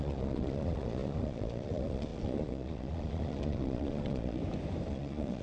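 Dogsled runners gliding and scraping steadily over a packed snow trail while the dog team pulls, with wind on the microphone and a few faint clicks from the sled.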